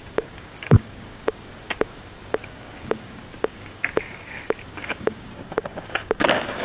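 A steady series of short, sharp ticks, about two a second, with little else between them.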